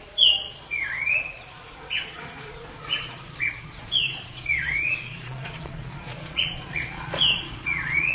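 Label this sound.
rooster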